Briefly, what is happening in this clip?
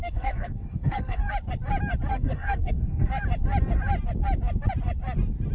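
Goose honking.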